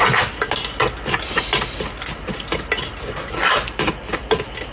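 Wooden spoon scraping and pressing blended oat and purple sweet potato pulp through a fine wire-mesh strainer: a quick run of short rasping scrapes, two of them louder. This is the straining of the pulp out of the atole.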